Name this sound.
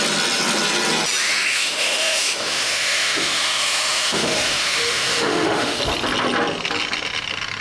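angle grinder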